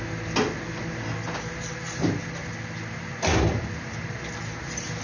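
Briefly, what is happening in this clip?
Swapped-in 5.3-litre LS V8 in a 1983 Oldsmobile Cutlass running through a 2.5-inch exhaust with Flowmaster Super 44 mufflers, heard close to the tailpipe at floor level. The exhaust note is steady with a couple of brief dips.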